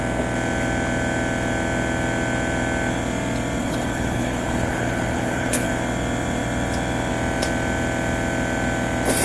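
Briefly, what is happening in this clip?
Steady mechanical hum carrying several steady tones, typical of a running aquarium's equipment, with a handful of sharp clicks scattered through.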